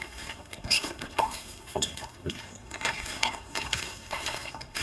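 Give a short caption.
Kitchen tongs stirring and tossing chopped raw vegetables in a glass baking dish: a soft, wet rustle with light clicks of the tongs against the glass.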